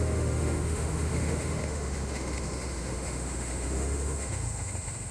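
SYM Woo 115 scooter engine running as the scooter rides slowly up a rough lane. It is steady at first and grows rougher and less even from about a second in.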